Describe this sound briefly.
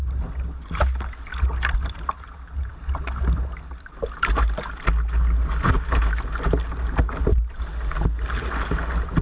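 Sea water splashing and rushing against a sea kayak's bow as it is paddled through breaking surf, heard close up, with many short splashes over a steady low rumble.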